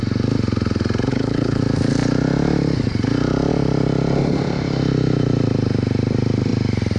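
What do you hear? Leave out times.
Snowmobile engine running hard at high revs, its pitch swinging up and down with the throttle.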